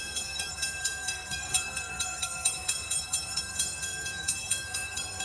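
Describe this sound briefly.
Sacramento Northern No. 402 diesel switcher locomotive's engine running steadily.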